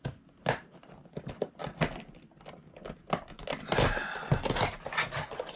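Small cardboard toy box being opened by hand: flaps and tape pulled loose, with scattered crinkles and sharp clicks, the loudest about four seconds in.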